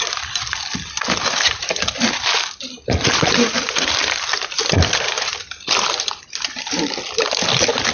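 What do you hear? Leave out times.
Dry, fibrous tree roots rustling, crackling and snapping as they are gripped and pulled by hand close to the microphone, in irregular bursts.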